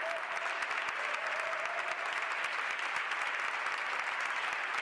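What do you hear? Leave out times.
A concert audience applauding steadily as soon as the wind band's piece ends.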